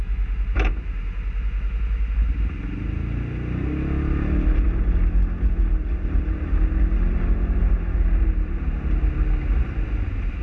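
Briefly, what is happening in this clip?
Polaris RZR side-by-side engine idling with a steady low rumble.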